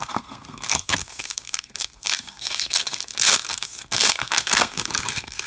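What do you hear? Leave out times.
A trading-card pack wrapper being crinkled and torn open by hand.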